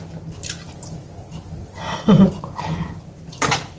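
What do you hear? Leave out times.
Eating noodles from an aluminium foil tray: a plastic utensil scraping and clicking against the foil in a run of short irregular sounds, with mouth sounds of eating between bites.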